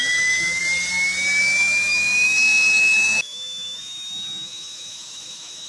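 Small 90 mm 3D-printed electric ducted fans, brushless-motor driven, running on a thrust stand. The first fan gives a high whine that climbs steadily in pitch for about four seconds as it spools up. It cuts off suddenly to another fan whining steadily at a higher, quieter pitch, and near the end a new rising whine begins.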